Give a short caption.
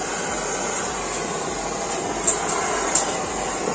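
Handheld gas torch on a yellow canister burning with a steady hiss, used to heat PVC conduit so it can be bent.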